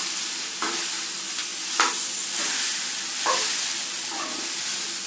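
Tamarind-soaked rice sizzling as it fries in oil in a nonstick pan, stirred with a slotted metal spatula that scrapes the pan a few times.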